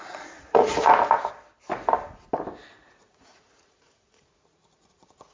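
Pressure-treated timber board knocking against the wooden jig as it is handled: a quick cluster of knocks about a second in, then two single knocks before it goes still.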